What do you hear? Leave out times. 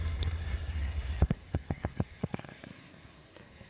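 HO scale model freight train rolling on the layout's track, a steady low hum with wheel noise.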